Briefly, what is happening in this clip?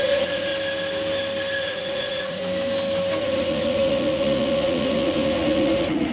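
Electric bandsaw running, its blade cutting wood, with a steady motor whine.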